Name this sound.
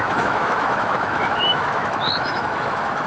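model train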